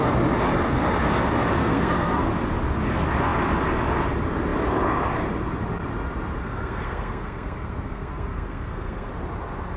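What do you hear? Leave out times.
Boeing 787-9's twin jet engines at takeoff power as the airliner lifts off and climbs away.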